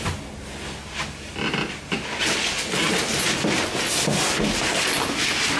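Rustling of clothing and backpack with scattered light knocks and clicks, growing busier in the second half, as a person stands and swings a backpack onto a shoulder.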